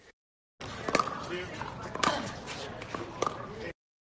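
Pickleball play: paddles striking the hollow plastic ball in sharp pops, three of them about a second apart, starting about a second in, over outdoor court noise with voices in the background.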